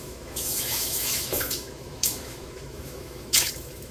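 Chicken broth poured from a bowl into the pressure cooker's inner pot: a splashing pour for about a second, then two short sharp drips near the end of the pour.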